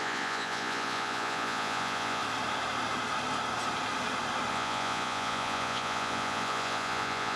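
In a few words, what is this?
bulldozer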